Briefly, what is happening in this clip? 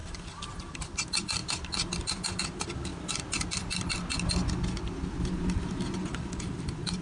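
Wire whisk beating egg in a ceramic bowl: rapid, uneven clicks of the metal tines against the bowl.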